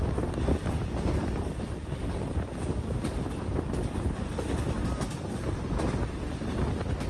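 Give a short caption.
Passenger train running along the track: a steady rumble and rattle of wheels on rail, with wind noise.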